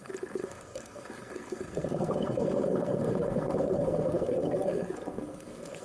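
A scuba diver's exhaled breath bubbling out of the regulator, heard underwater. It comes as one loud, crackling rush of bubbles starting about one and a half seconds in and lasting about three seconds, with fainter bubbling and clicks before and after.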